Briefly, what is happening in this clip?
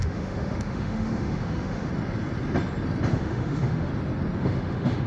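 Steady low rumble of a train passing at a distance, with a few faint clicks.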